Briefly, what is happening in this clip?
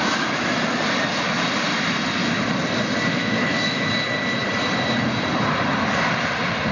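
Boeing 737-800's CFM56-7B turbofan engines spooling up to takeoff thrust.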